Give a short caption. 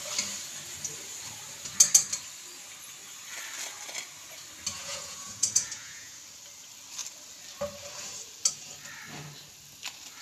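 Hot ghee sizzling steadily in a frying pan, with scattered sharp clinks of a metal utensil against the pan and plates.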